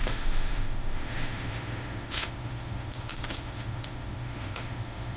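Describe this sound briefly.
Scattered light clicks and taps from hands working at a desk.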